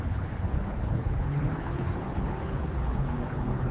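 Steady rumble of city road traffic, an even noise with no distinct events.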